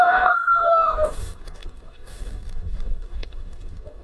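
A rooster crowing, one long held note that falls slightly and ends about a second in. After it, a plastic bag crinkles and small clicks follow as a zip tie is fastened around it.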